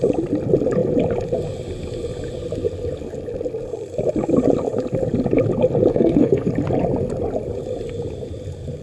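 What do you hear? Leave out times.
Scuba diver breathing through a regulator, heard underwater.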